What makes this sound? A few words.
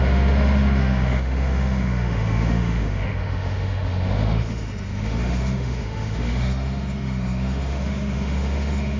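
bulldozer engine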